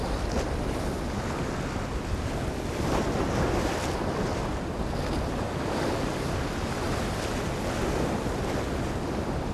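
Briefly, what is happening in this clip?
Ocean surf washing in steadily, with wind buffeting the microphone in gusts.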